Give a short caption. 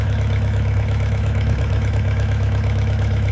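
Old tractor engine idling steadily.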